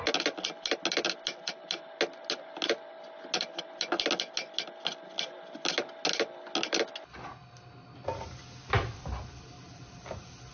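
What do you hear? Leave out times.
A wooden spoon clicking and scraping against a ceramic bowl while raw beef is mixed with seasoning, in runs of quick, uneven taps over a steady kitchen hum.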